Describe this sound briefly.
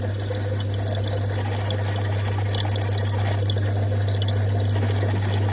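Aquarium water running and trickling into a holding tank, with a steady low hum from the pump and many small bubbly pops.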